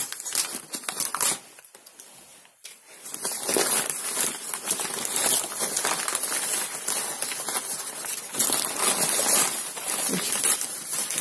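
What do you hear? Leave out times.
Packing paper crinkling and rustling as hands unwrap a potted orchid from its wrapping.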